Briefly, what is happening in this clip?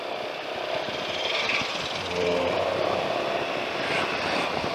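A motorcycle being ridden through town traffic: a steady run of engine and road noise, heard from the rider's position.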